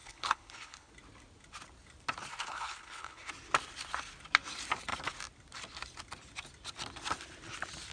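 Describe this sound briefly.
Paper pages of an old magazine being handled and turned: intermittent rustling and crinkling with scattered sharp ticks and taps.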